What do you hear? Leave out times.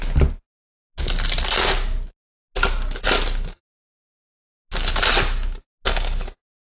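Foil trading-card packs being torn open and their wrappers crinkled by hand, in about five short bursts with silence between them.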